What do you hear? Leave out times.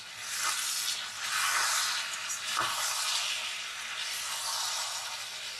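Spiced potatoes, onions and tomatoes sizzling in oil in a karahi as they are stirred: the bhuna stage, frying the masala into the vegetables.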